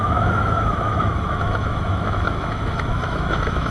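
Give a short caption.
Motorcycle engine running steadily on the move, mixed with wind noise on the microphone.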